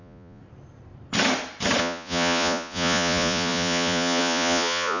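A handheld power driver turning the screw of a drum puller to draw the drum off a Clarke EZ8 floor sander's shaft: three short bursts, then a steady run of about two and a half seconds that cuts off near the end.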